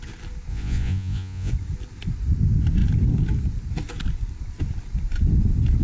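Wind buffeting the microphone in a low rumble that grows stronger about two seconds in and again near the end, with scattered sharp clicks and crunches of footsteps on hard glacier ice.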